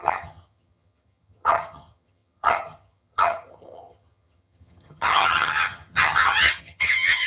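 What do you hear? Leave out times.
Dog and cat fighting: a handful of short, separate barks.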